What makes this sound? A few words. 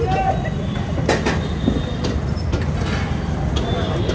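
traffic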